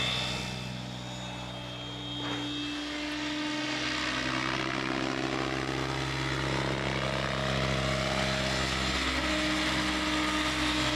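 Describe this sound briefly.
Align T-Rex 800 RC helicopter, converted for crop spraying, flying fast passes.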